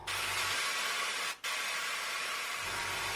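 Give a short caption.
Airbrush spraying.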